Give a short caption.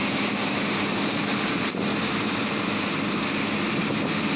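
Bus driving at speed, heard from inside the cabin: a steady mix of engine and road noise.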